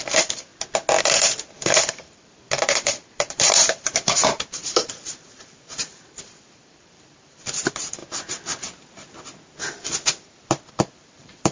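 Paper card stock being handled and pressed down on a craft mat: irregular scratchy rustles and small clicks, with a pause about five and a half seconds in and softer handling after it. Early on an adhesive applicator is drawn along the card.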